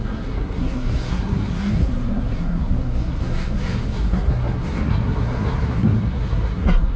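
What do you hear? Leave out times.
Riding inside a moving bus: a steady low rumble of engine and road, with frequent short rattles and knocks from the bodywork.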